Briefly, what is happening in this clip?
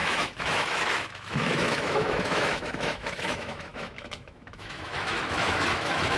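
Sheets of white packing paper being crumpled by hand into wads to fill a shipping box: continuous crinkling and crackling.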